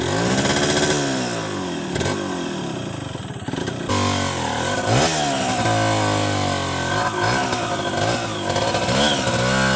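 Two-stroke Yamaha enduro motorcycle engine revved again and again, its pitch rising and falling with each blip of the throttle, while the bike is stuck in thick brush. It gets louder and steadier from about three and a half seconds in.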